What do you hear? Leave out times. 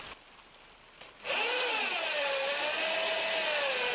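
Corded electric drill with a long auger bit boring into a dry log. It runs in two long bursts with its pitch wavering under load, and the motor winds down after each.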